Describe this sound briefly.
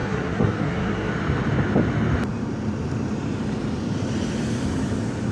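Steady road and engine noise of a car driving, heard from inside the cabin.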